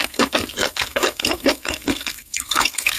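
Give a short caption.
Close-miked mukbang eating sounds of octopus eggs and boiled giant octopus: crackly, sticky chewing and handling noises.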